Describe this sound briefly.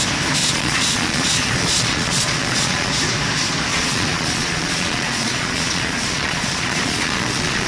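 SPM DM780 automatic film laminator running in production, feeding and transporting sheets: a steady mechanical clatter with fast, even clicking and a faint tone that comes and goes.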